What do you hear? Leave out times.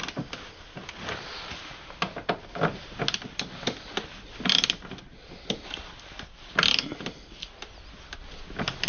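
Ratcheting torque wrench clicking in short, irregular bursts as it tightens the rear suspension strut's upper mounting bolt toward 110 Nm.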